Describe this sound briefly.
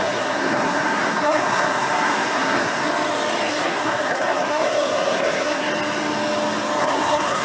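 Hoover Elite 350 upright vacuum, fitted with a 7-blade fan and a dual-row bristle brush roll, running steadily while pushed back and forth over carpet: a steady rush of air with a steady whine over it.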